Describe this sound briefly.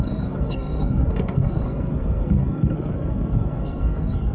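Low, uneven rumble of a vehicle on the move, with a few short high chirps over it.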